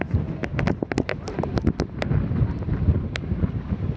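Wind buffeting a phone microphone: a low rumble broken by many irregular crackles.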